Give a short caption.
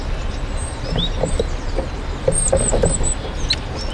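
Small songbirds chirping and twittering in short, high calls throughout, over a low outdoor background rumble.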